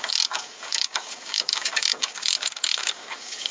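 Hand ratchet clicking in quick, irregular runs as a socket backs the broken stub of the harmonic-balancer bolt out of the crankshaft snout.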